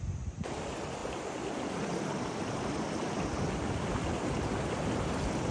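Fast mountain river rushing over rocks: a steady, full water noise that comes in suddenly less than half a second in.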